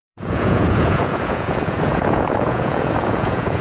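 Wind rushing over the microphone mixed with engine and road noise from a vehicle travelling at speed along a highway: a steady, heavy low rumble that starts a moment in, after a brief silence.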